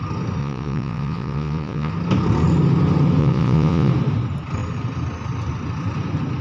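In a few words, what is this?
backhoe loader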